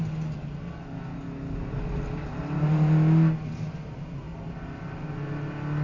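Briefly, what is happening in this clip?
A touring race car's engine heard from inside the cockpit at racing speed. The revs climb, drop with each gear change and fall away on braking downshifts, over road and wind noise.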